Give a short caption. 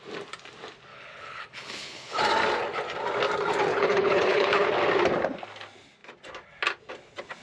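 Small clicks and rattles of hand work: wire being handled and parts picked from a plastic tool organizer.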